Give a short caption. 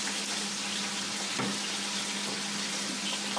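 Chicken frying in hot oil: a steady sizzle, over a low steady hum, with a few faint knocks.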